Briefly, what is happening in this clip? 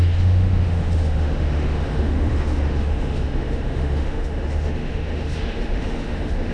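Wind rumbling on the microphone of a moving bike, with road traffic around it.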